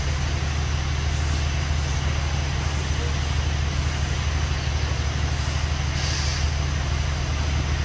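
Steady low engine hum with a constant hiss above it, unchanging throughout; a brief high-pitched sound about six seconds in.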